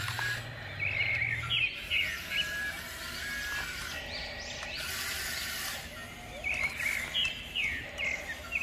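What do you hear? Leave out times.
Birds chirping and calling over a steady background hiss, with short, repeated chirps throughout.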